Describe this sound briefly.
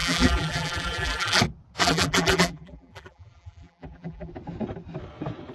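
Ryobi cordless driver running a screw into the wooden latch.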